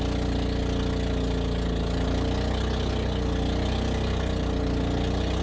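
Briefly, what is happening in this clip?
Outrigger bangka's inboard engine running steadily under way.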